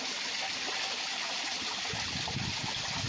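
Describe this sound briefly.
Water falling and splashing steadily from above, a continuous running trickle.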